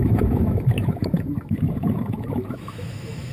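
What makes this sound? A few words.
underwater water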